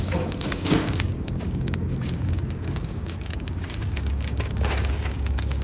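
Stick-and-branch wood fire in a mesh metal fire pit crackling, with many sharp pops and snaps over a steady low rumble.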